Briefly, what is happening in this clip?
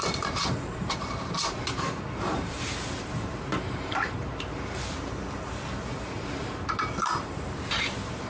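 Metal canning lids clinking as they are lifted from a ceramic bowl with a lid wand and set onto glass mason jars, with the rings going on: irregular sharp clicks and clinks.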